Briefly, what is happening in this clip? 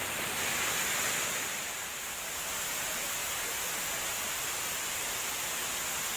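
Benang Kelambu waterfall's water falling and rushing, a steady even hiss.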